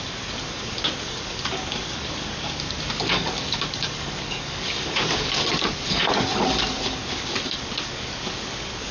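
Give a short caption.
Pet rats fishing peas out of a shallow bowl of water.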